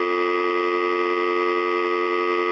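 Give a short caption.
Telephone dial tone recorded on an answering machine's incoming-message cassette, played back: a caller has hung up without speaking and the line's dial tone was recorded. A short beep opens it.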